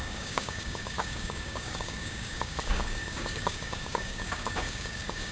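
Test-tube aeolipile (Hero engine) heated by a Bunsen burner: irregular quick clicks and pops, several a second, as the water boils and steam sputters from its spinning jets, with one louder pop about halfway through. A low steady rumble from the burner flame lies underneath.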